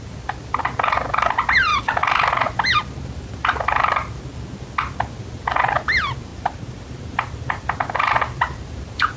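Java sparrow singing: scattered single clicking notes and several bursts of rapid chattering with quick up-and-down whistled slides. The loudest bursts come about two and eight seconds in.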